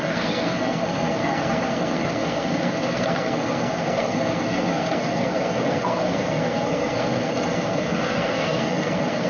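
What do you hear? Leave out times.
Water at a rolling boil in a saucepan, a steady bubbling, with a few faint plops as strips of burbot are dropped in by hand.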